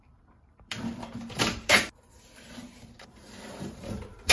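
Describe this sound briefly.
Packaging being handled: cardboard flaps and packing material rustling and scraping, tape and plastic wrap being pulled off, with scattered knocks and clicks. It comes in short stretches broken by brief silent gaps.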